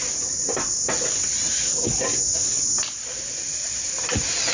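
Forest insects droning steadily in a high band that cuts off suddenly about three seconds in. Over it come several sharp knocks of a machete chopping a wooden pole.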